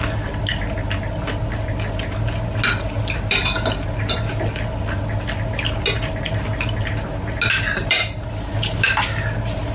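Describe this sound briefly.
Metal spoons and forks clinking and scraping on ceramic plates as food is cut and scooped, in scattered clicks throughout, over a steady low hum.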